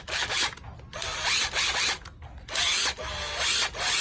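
A Hitachi 12DMR 12 V cordless impact driver running free in about four short trigger bursts. Its motor speeds up and drops back each time, and each run cuts off abruptly as the working brake stops it.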